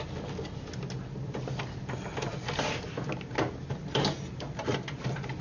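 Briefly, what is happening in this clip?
Scattered clicks, knocks and rattles of hands handling parts inside an open low-profile PC case: graphics card, cables and sheet-metal chassis.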